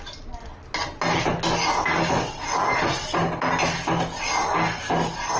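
A spatula scraping and clinking round and round the inside of a metal kadai, spreading a spoonful of hot ghee; the strokes start about a second in and come quickly and unevenly.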